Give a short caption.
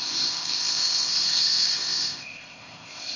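Turning gouge cutting the outside of a spinning cherry bowl on a wood lathe, a rushing shearing sound of wood being cut away.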